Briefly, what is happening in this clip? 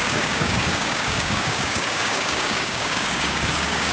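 Wind rushing over the microphone as a steady hiss.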